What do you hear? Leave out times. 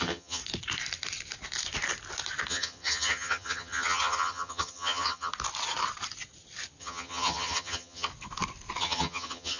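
Glossy slime being squished and mixed by hand, giving sticky crackles and pops.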